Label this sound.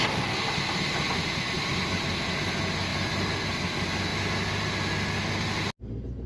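car engine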